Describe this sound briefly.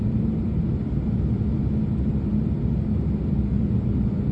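Embraer E195-E2's Pratt & Whitney PW1900G geared turbofan (the left engine) running at ground idle, heard from inside the cabin: a steady rushing noise over a low hum.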